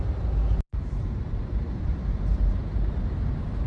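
Car cabin noise from inside a car: a steady low rumble of engine and road. About a second in, it cuts out completely for a split second.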